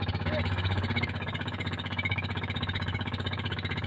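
Small motor running steadily on an outrigger boat, a fast, even pulsing at a constant pitch.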